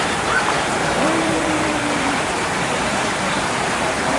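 Steady rushing background noise, even and unbroken, with a faint voice holding a single note for about a second, beginning about a second in.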